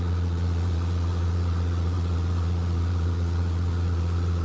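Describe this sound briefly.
Diesel engine of a locomotive-hauled train running with a loud, steady drone as the train pulls away from the station.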